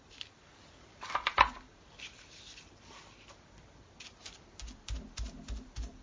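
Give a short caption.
A piece of cleaning sponge dabbing paint onto paper.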